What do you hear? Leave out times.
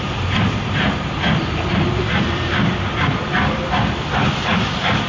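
Steam locomotive working hard as it approaches with a train.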